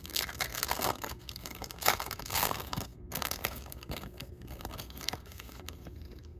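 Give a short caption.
Wrapper of a 2023 Topps Series 2 jumbo baseball card pack being torn open and crinkled by hand.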